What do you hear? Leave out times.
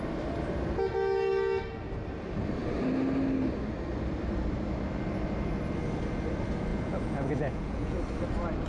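City street traffic at an intersection, a steady rumble of vehicles.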